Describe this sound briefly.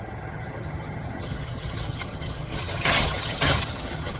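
Orange-tree leaves and branches rustling as oranges are pulled off by hand.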